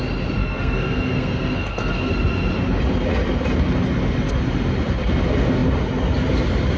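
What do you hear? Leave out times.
Thameslink Class 700 electric multiple unit running slowly past over pointwork, a steady rail rumble with thin high tones coming and going and a few faint clicks.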